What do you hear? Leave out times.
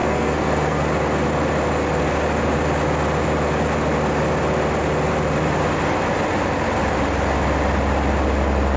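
Robin DR500 light aircraft in flight: steady engine drone mixed with rushing airflow, heard from on board.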